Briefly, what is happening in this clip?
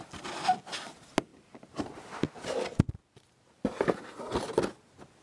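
Handling noise: Blu-ray disc books and cardboard packaging being knocked, slid and scraped as they are packed back into their box, with irregular clicks and rustles throughout.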